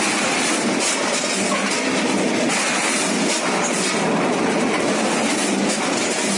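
A multihead weigher on a chicken-parts packing line running: steady, dense mechanical clatter of its hopper gates and the pieces dropping through its chute, with louder clattering surges about once a second.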